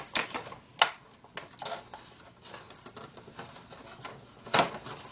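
Hands working at an action figure's cardboard box and plastic packaging: scattered clicks and crinkles, with one louder click near the end.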